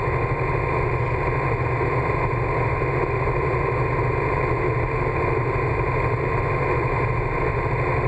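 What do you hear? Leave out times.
Motorcycle riding at a steady highway speed: a constant drone of engine and wind noise that does not change.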